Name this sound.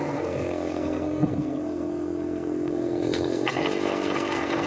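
motor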